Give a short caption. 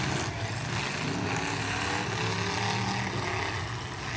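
Demolition derby cars' engines revving, several at once, their pitch rising and falling again and again over a steady loud din.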